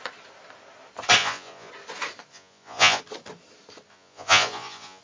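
Three sharp clacks about a second and a half apart, with a smaller one between the first two, as a plastic paper-crafting punch board and its card stock are handled and shifted on the work mat.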